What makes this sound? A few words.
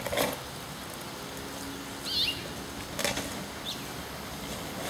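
bird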